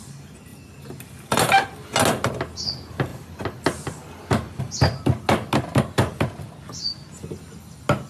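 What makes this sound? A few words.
knocking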